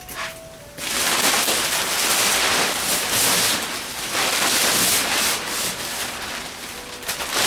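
Large thin plastic masking tarp rustling and crinkling as it is pulled and spread over a car body by hand, starting about a second in, with a louder crackle near the end.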